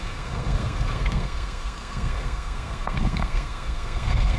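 Kayak out on a river: faint water noise with a low, uneven rumble of wind on the microphone, and one sharp knock about three seconds in.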